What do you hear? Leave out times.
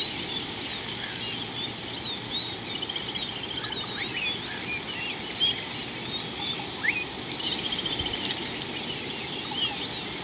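A chorus of many birds chirping and calling continuously, with short quick notes overlapping, over a steady low background hum.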